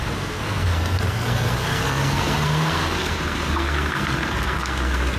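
Wet street traffic ambience: a low rumble of car engines under a steady hiss of tyres and water on the slushy, wet road, with a few faint ticks.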